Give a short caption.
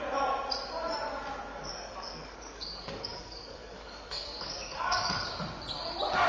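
Voices and shouts from players and spectators echoing in a large gym, with a basketball bouncing on the hardwood court and many short high squeaks, typical of sneakers on the floor.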